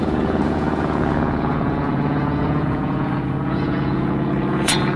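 A steady mechanical drone with several low tones runs throughout, and near the end a single sharp crack of a PCP air rifle firing a heavy slug.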